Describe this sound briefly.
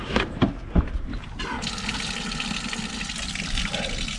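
Water running or pouring.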